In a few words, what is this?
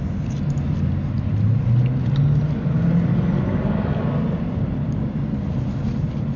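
engine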